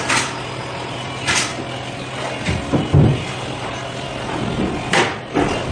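Knocks and a dull thud of a wooden board being set down and shifted on a timber bench frame. The thud, about three seconds in, is the loudest, and a sharp knock comes near the end, over a steady low hum that fades after the thud.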